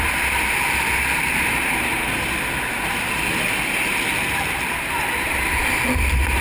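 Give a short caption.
Go-kart engines running in an indoor karting hall, heard as a steady noise.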